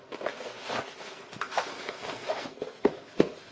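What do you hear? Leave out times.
Heavy canvas rustling and crumpling as the sewn bucket is handled and pulled into shape.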